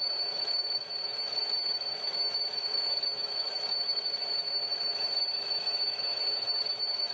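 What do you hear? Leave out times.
CNC lathe taking a turning cut: a 55-degree turning tool with a broad-radius steel-grade insert cuts the spinning bar, giving one steady high-pitched squeal over the spindle and cutting noise.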